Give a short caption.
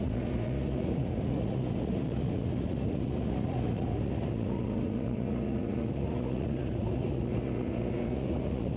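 A car's engine being driven hard on a track, its note dropping and climbing again as the driver comes off the throttle and accelerates.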